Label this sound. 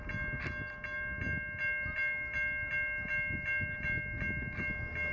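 crossing bell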